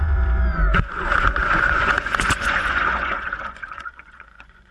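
The RC seaplane's electric motor and propeller run steadily with a whine, then cut off abruptly about a second in. Water then splashes and gurgles against the floats and camera as the nose settles at the waterline, fading to quiet near the end.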